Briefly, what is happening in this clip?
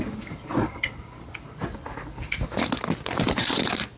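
Handling noise from a sauce bottle being moved close to the microphone: scattered clicks and rustles.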